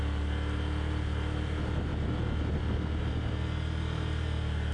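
Side-by-side utility vehicle's engine running at a steady speed while driving, a constant low drone with rumbling and rattle.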